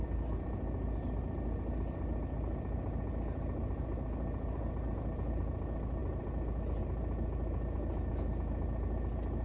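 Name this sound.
bus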